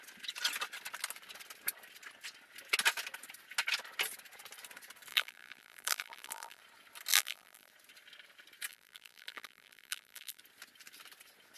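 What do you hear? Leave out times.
Rustling with many light clicks and rattles as packing foam and kit parts are handled in a wooden shipping crate.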